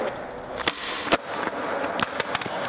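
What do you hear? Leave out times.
Skateboard with one truck mounted backwards rolling on a smooth concrete floor, its wheels making a steady rumble.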